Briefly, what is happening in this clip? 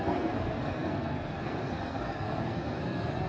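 Jet aircraft engines running on the flight line.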